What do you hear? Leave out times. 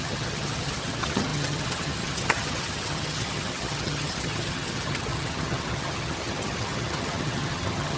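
Outdoor ambience of dripping and trickling meltwater at a thawing permafrost cliff.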